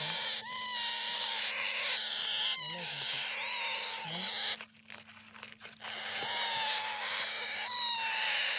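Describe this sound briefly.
Rose-ringed parakeet chicks screeching in loud, continuous rasping calls as they are handled in a cardboard box.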